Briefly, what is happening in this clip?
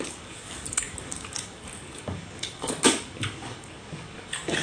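Wet squishing of curd rice being kneaded and squeezed by hand on a banana leaf, along with eating sounds of lip smacks and chewing. These come as irregular clicks and smacks.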